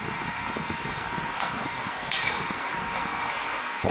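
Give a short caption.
Outdoor baseball game sound over a steady hum.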